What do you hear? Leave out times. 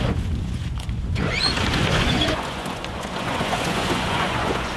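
Wind buffeting the microphone.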